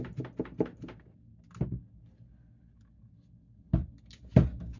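Soldering iron tip jabbed quickly into a brass-wool tip cleaner, a run of scratchy metallic clicks lasting about a second and a half. Then three dull thumps, the last the loudest, as the opened lithium battery pack is picked up, turned over and set down on the cutting mat.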